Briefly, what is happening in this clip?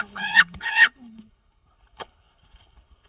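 Rooster crowing.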